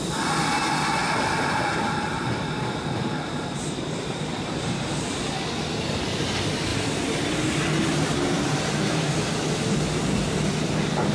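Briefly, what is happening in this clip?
Kintetsu 1000 series three-car electric train departing.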